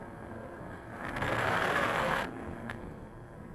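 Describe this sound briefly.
Wind rushing over the microphone of a paraglider in flight: a steady rumble of wind noise.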